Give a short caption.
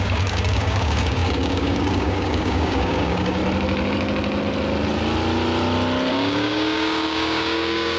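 Modified four-wheel-drive pulling truck's engine at full throttle on a pull.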